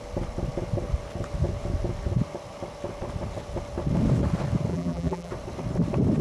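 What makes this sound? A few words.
hoofbeats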